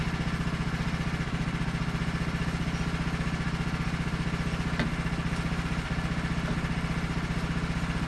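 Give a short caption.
Woodland Mills portable bandsaw sawmill's engine running at a steady speed while the saw is not cutting.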